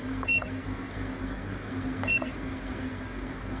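Two short, high-pitched key beeps from an HN685 handheld hardness tester, a little under two seconds apart, each with the faint click of a keypad button being pressed.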